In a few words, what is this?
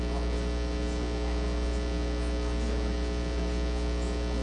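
mains hum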